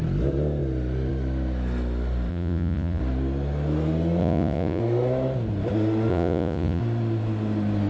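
Suzuki GSX-S 1000's inline-four engine, breathing through a freshly fitted Two Brothers aftermarket muffler, pulling under throttle. Its pitch climbs for a few seconds, drops sharply about five and a half seconds in, then runs steady.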